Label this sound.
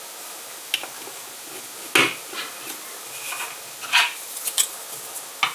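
LEGO bricks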